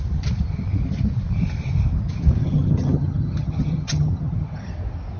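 Uneven low rumble of wind on a phone microphone outdoors, with a few faint footstep sounds on gravel.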